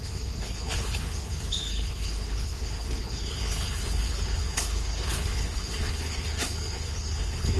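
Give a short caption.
Steady high insect drone over a low rumble, with scattered soft clicks and rustles as macaques bite and handle ripe fruit among leaves.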